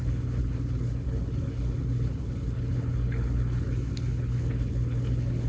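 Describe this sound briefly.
Steady low hum and rumble that stays unchanged throughout, with no distinct events.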